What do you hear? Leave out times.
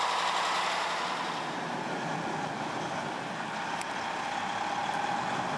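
Heavy diesel engines running steadily.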